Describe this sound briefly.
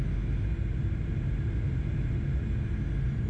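Airliner cabin noise: a steady low rumble of engines and airflow with a few steady engine tones.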